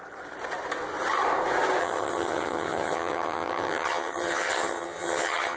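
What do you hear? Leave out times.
Homemade two-wheel-drive electric RC drift truck running rough across carpet: its motor and gears rattle and its tyres scrub as the throttle comes and goes, the sound swelling and dropping out several times.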